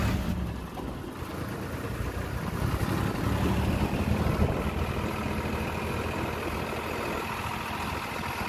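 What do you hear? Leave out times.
Tractor's diesel engine running steadily while the tractor drives along.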